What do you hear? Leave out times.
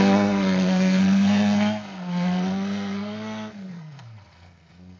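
Car engine revving hard under acceleration.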